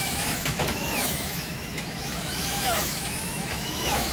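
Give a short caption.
Electric motors of wing-class slot cars whining as they lap the track.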